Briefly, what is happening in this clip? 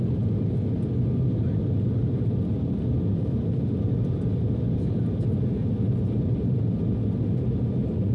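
Steady loud cabin noise of a jet airliner at takeoff and climb: engines at high thrust and rushing airflow, heard through the fuselage, with a faint steady whine above it.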